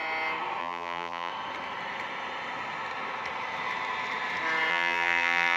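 Model diesel locomotive's sound-system horn blowing as the train approaches the crossing: a chord that breaks off about half a second in, then a louder, longer blast from near the end. A steady running noise between the blasts grows louder as the locomotive nears.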